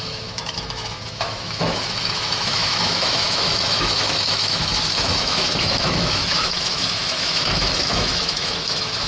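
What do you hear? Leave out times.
Demolition excavator's diesel engine running steadily under a high hiss, with scattered cracks and knocks as its arm pulls over a glass-and-metal-clad bridge tower.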